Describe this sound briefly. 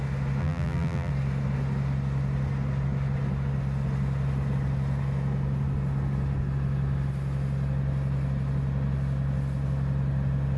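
Truck-mounted water well drilling rig running steadily as it drills a borehole, a constant low engine drone.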